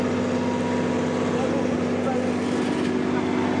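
Engine of road-paving machinery running with a steady, even drone while fresh asphalt is being laid.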